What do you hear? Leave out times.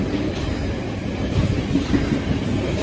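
Freight train wagons rolling past at close range: a steady rumble and clatter of wheels on rail, broken by several brief high-pitched squeals from the wheels.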